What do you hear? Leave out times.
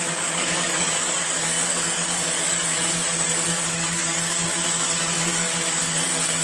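Multirotor camera drone flying, its electric motors and propellers making a steady, loud buzz with a stack of tones whose pitch wavers slightly as it manoeuvres.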